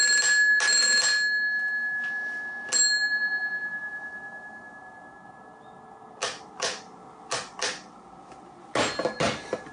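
PMG 8011 telephone's bell ringing a short double ring, then one weaker ding that dies away before the bell falls silent; the bell has packed up. Near the end come several sharp clicks from the phone being handled.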